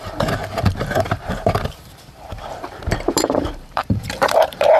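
Wooden pestle pounding wet chili paste in a clay mortar: a few irregular dull knocks, then a metal spoon scraping and clinking against the mortar. Near the end a louder pitched call, likely an animal, rises over it.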